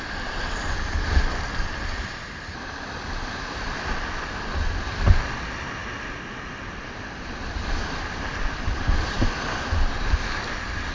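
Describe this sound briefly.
Whitewater rapid rushing steadily, heard close up from a camera on a kayak running it, with low thuds and splashes of water against the boat.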